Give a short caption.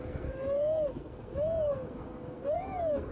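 Metal detector's steady threshold hum, broken by four rising-and-falling target tones as the search coil sweeps over buried metal, each peaking higher than the last. Wind and surf noise lie behind.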